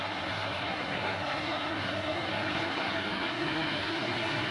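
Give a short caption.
Massey Ferguson 6180 tractor running steadily under load while pulling a trailed Kverneland disc mower through a standing oat crop, with steady whining tones over the engine. It grows gradually louder as it approaches.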